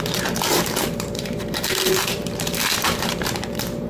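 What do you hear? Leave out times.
Foil wrapper of a 1996 Score Select football card pack crinkling and tearing as it is pulled open by hand.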